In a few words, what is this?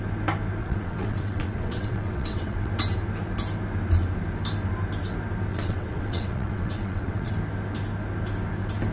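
cake scraper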